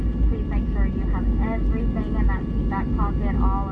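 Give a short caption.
Cabin noise of a Boeing 737-800 taxiing on its CFM56 engines at idle, heard from a seat behind the wing.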